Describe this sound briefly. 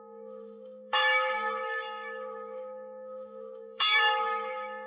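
Swinging bronze church bell.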